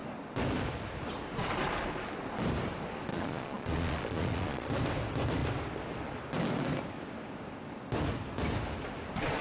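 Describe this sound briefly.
Aerial firework shells bursting overhead in quick succession, one sharp boom after another.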